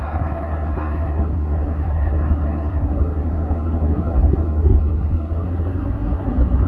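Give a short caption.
Paramotor engine and propeller droning as the powered paraglider flies past.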